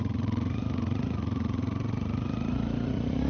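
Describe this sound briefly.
Dirt bike engine running at low speed, heard close up from the bike, as it rolls slowly over dirt ground.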